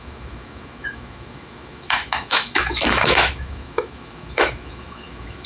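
Handling noise: a quick run of sharp crinkles and clicks about two seconds in, then a couple of single clicks a second or so later, against quiet room tone.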